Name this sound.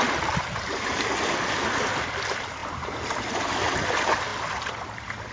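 lake waves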